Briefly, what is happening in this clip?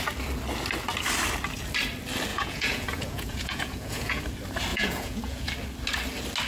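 Wooden aikido jo staffs clacking together in paired practice.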